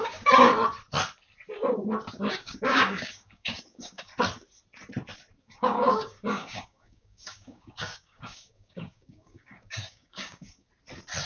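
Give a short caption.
Two miniature pinschers play-fighting, growling in bursts with short sharp yaps and scuffles between.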